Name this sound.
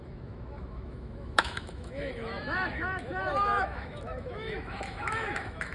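baseball bat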